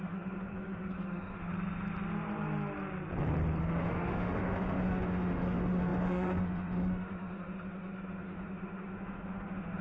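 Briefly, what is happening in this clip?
DJI F450 quadcopter's motors and propellers running with a steady hum, the pitch dipping and rising as the throttle changes.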